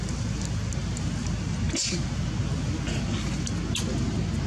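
Steady low rumble, like distant road traffic, with a short sharp hissing puff about two seconds in and a smaller one near four seconds.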